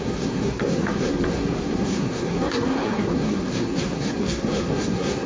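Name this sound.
razor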